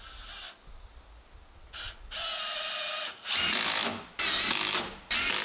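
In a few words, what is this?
cordless drill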